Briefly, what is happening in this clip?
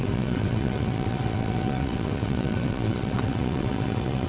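Steady jet airliner cabin noise during the climb after take-off: engine and airflow noise with a faint steady whine.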